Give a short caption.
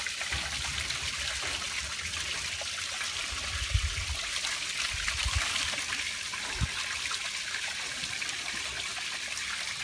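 Milk being dumped from a dairy bulk tank, pouring steadily into a slurry pit.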